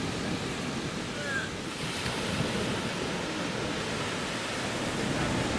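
Surf breaking on a sandy beach: a steady wash of waves.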